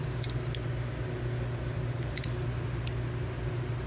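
A few faint, short clicks of a 1950s Gilmark Atomic Moon Rocket hard plastic toy being handled in the fingers, over a steady low hum.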